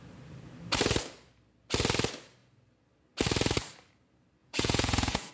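Airsoft gun firing four short full-auto bursts into a chronograph, each about half a second long and roughly a second apart. It fires at about 20 rounds a second.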